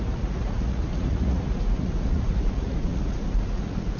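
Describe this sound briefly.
Steady rain with thunder.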